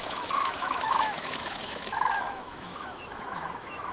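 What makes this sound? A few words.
birds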